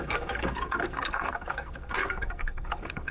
hoscheid, sound sculpture, tontotem
a second recording of the same location and sound object.
Eine zweite Aufnahme von demselben Ort und Klangobjekt.
Un deuxième enregistrement du même objet au même endroit.
Projekt - Klangraum Our - topographic field recordings, sound sculptures and social ambiences